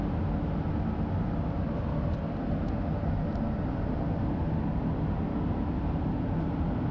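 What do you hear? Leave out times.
Paint spray booth ventilation running: a steady rush of moving air with a constant low fan hum.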